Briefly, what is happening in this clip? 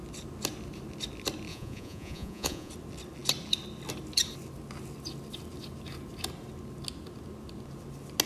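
Scattered small sharp clicks and light scrapes, a dozen or so at uneven intervals, from small repair tools working on an opened iPhone 7 Plus, over a faint steady hum.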